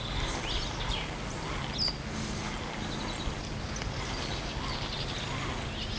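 Outdoor ambience by open water: a steady low rumble of wind on the microphone, with a few faint high bird chirps.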